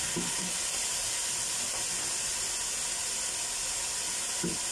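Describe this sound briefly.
Vegetables frying in oil in a pot, shredded cabbage just tipped on top of sautéing garlic, bell pepper and carrots, giving a steady sizzle.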